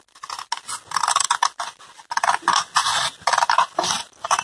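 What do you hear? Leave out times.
Scissors snipping through folded blouse-pattern paper in quick runs of cuts.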